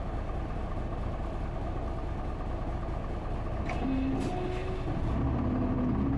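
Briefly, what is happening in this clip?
Isuzu Erga city bus's straight-six diesel heard from inside the passenger cabin: idling steadily.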